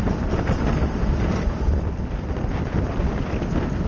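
Wind buffeting the microphone of a racing bicycle's onboard camera at speed: a steady, loud, low rumbling noise.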